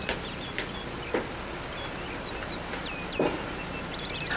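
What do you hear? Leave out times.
Birds chirping with short falling calls, and a few footsteps on the walk and porch steps.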